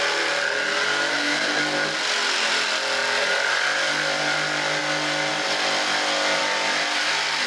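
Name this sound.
jigsaw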